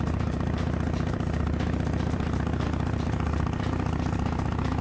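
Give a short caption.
Harley-Davidson XL1200X Forty-Eight's air-cooled V-twin running at steady cruising revs through a Rinehart 3-inch slip-on exhaust fitted with quiet baffles. The exhaust note is loud and even, with no gear changes.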